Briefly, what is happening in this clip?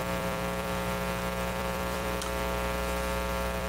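Steady electrical mains hum, buzzy and unchanging.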